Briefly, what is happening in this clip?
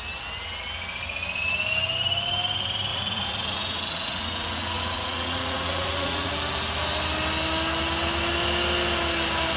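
Align T-Rex 500 electric RC helicopter spooling up.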